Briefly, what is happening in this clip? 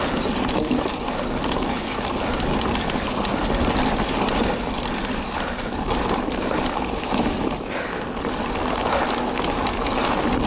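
Mountain bike riding over a rough dirt and gravel trail: a steady rumble of tyres on loose stones with scattered clicks and rattles from the bike, and wind noise on the microphone.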